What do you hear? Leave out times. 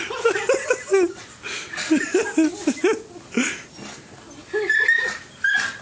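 Pit bull making a string of short whining cries that rise and fall in pitch, one after another.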